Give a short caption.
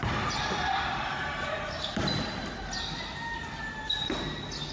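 Basketball bouncing on a concrete court.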